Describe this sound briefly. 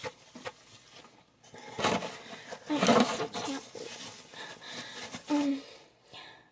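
Slime being mixed and squeezed by hand: irregular wet squelching and crackling bursts.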